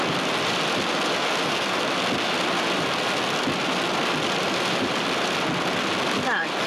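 Heavy cloudburst rain pounding steadily on a car's roof and windscreen, heard from inside the car.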